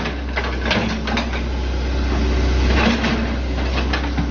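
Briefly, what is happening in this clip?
Hitachi Zaxis 110MF excavator's diesel engine running steadily under hydraulic digging work, with a deep even hum.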